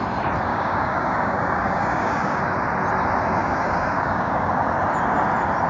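Steady rush of fast-flowing floodwater running toward a weir, an even, unchanging wash of noise.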